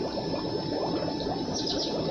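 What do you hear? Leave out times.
Steady trickling and splashing of water in a fish pond.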